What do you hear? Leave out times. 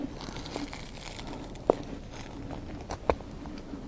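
Dry brush and dead branches rustling and crackling as someone pushes through them on foot.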